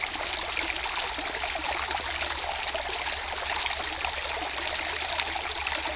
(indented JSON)
{
  "title": "中路坑溪, Puli Township - The sound of water streams",
  "date": "2015-04-29 08:34:00",
  "description": "The sound of water streams",
  "latitude": "23.94",
  "longitude": "120.92",
  "altitude": "492",
  "timezone": "Asia/Taipei"
}